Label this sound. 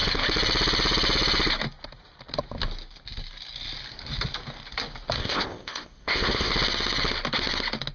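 airsoft gun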